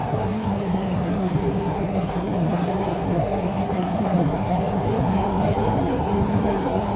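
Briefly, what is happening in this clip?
Tokyo Metro 02 series subway car with VVVF inverter control, running, heard from inside the car: a steady rumble of wheels and traction motors.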